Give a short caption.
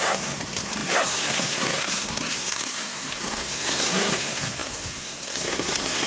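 A dog sled running along a snowy trail: a steady hiss of the runners over the snow with wind on the microphone, and a few short barks from the team of huskies pulling it.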